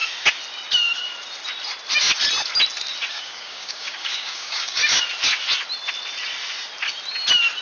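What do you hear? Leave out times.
A flock of blackbirds calling, many short sharp chucks and brief squeaky whistles overlapping, with wings fluttering as birds take off.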